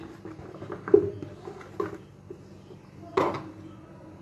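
Scattered light knocks and clicks of plastic lunch containers and lids being handled and fitted together, the sharpest knock just after a second in.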